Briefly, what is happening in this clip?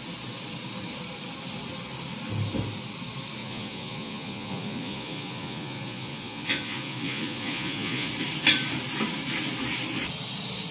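A small gas burner hisses steadily under an aluminium pressure cooker. Scattered light metal clinks of the pot, its lid and a spoon cut through it.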